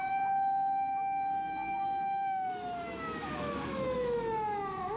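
Fire truck siren: a high wailing tone that holds one pitch for about two and a half seconds, slides slowly down, then sweeps quickly back up near the end, with a noisy rumble underneath as it falls.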